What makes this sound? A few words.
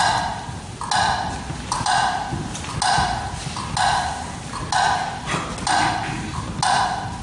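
clock ticking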